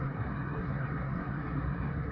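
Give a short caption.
ICP Bingo ultralight's engine and propeller droning steadily in cruise flight, heard from inside the cockpit. The pitch and level hold even throughout.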